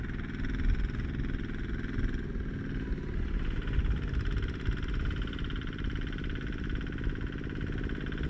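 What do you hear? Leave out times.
Tractor engine running steadily under load.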